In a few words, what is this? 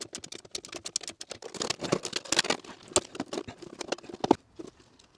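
tape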